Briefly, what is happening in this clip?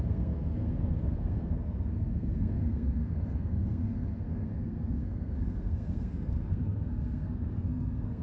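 Steady low road and engine rumble of a car driving at highway speed, heard from inside the cabin.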